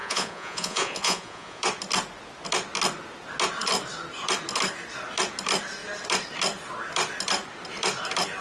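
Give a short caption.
Wooden-gear pendulum clock ticking steadily.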